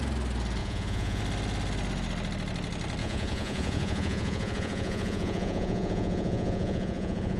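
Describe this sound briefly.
Kubota compact tractor's small diesel engine running just after it has started.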